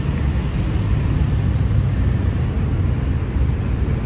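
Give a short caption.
Steady low vehicle rumble.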